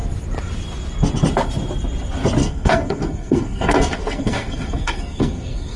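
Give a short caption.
Battery cases knocking and scraping against a sheet-metal battery tray as they are pushed and shifted into place: a run of irregular knocks and clunks.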